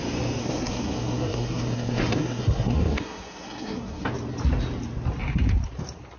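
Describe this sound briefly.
A steady low hum indoors.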